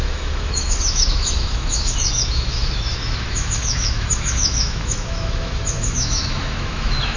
hamm, haus kentrop
nearby a small lake in a samm private park area on a sunny morning. cars passing by some steps on the stoney passway
soundmap new - social ambiences and topographic field recordings